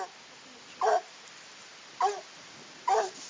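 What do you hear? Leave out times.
Young Black and Tan coonhound barking at a raccoon.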